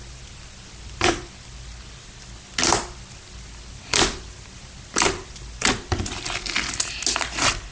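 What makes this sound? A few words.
slime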